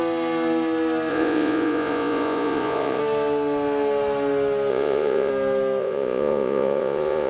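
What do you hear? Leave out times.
Sentry 40V2T dual-tone outdoor warning siren winding down, its two-note chord sliding slowly and steadily lower in pitch as the rotors coast after shutting off.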